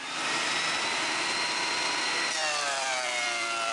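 Thickness planer starting up and running, its pitch sinking from about two and a half seconds in as it takes the load of an over-thick floor plank being planed down.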